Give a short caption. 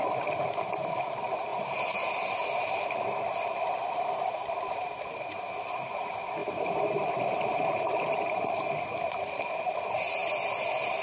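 Scuba diver's regulator breathing underwater.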